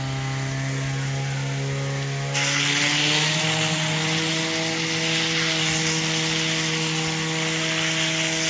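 Portable fire pump engine running flat out, a steady tone whose pitch steps up about two and a half seconds in. From then on a steady hiss of water jets spraying from the nozzles joins it.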